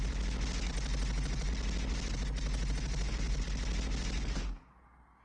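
Staged machine-gun fire played loud over the concert sound system: a rapid, continuous rattle of shots that cuts off suddenly about four and a half seconds in. A faint crowd noise is left behind.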